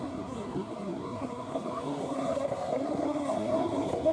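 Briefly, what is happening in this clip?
Electric multiple unit (EMU) suburban train moving past, its traction motors whining in several tones that slowly rise in pitch as it gathers speed, over the steady noise of its wheels on the track.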